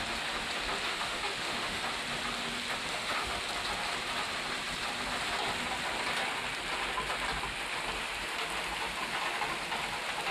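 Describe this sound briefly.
Steady rain falling in a thunderstorm, with scattered drips and patters on nearby surfaces.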